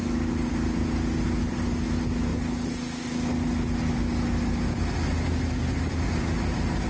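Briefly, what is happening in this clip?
Outboard motor driving an aluminium boat at speed, its engine note steady over the hiss of spray and water along the hull.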